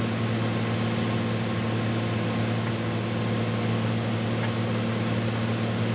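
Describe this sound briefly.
Piper light aircraft's piston engine and propeller droning steadily, heard inside the cabin on final approach.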